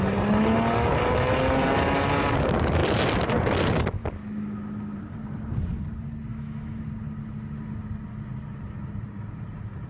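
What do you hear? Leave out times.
2005 Ford Taurus SE's V6 engine heard from inside the cabin, first humming steadily while cruising.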